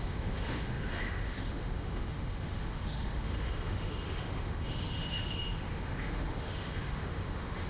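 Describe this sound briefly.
Outdoor ambience: small birds chirping.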